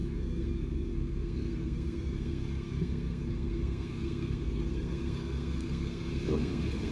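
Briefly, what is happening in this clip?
Jeep Wrangler's engine running steadily at low revs as it crawls over rock.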